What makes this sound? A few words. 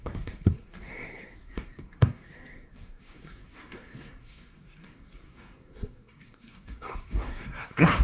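dog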